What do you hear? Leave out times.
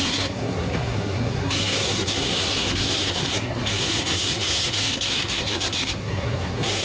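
TIG welding arc on aluminium tube, fed by a Miller welder set to about 175 amps with argon shielding: a steady crackling hiss over a low electrical hum.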